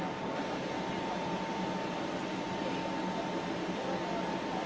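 Airbus A320neo engine and airflow noise heard from inside the passenger cabin during the climb after takeoff. It is a steady rush with a steady whine above it.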